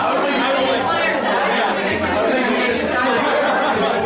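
Many people talking at once in a crowded room: a steady hubbub of overlapping conversations with no single voice standing out.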